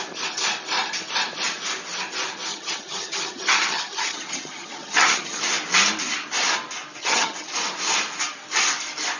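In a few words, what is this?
hand tool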